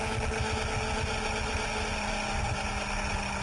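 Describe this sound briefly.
Suzuki GSX-R sportbike's inline-four engine running at a steady cruising speed, heard close up from the bike itself over a constant rush of noise.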